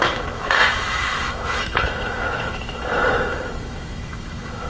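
Handling noise from a black solar-oven tube being turned and gripped in the hands: rubbing and a few sharp clicks, the loudest just under a second in.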